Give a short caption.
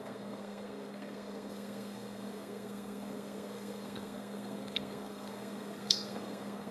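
Steady hum and hiss from an induction cooktop heating a pan of frying oil.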